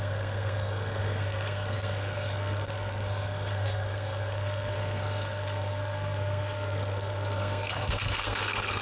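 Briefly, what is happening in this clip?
A steady low electrical hum with a few faint ticks.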